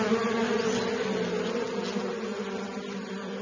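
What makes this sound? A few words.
insect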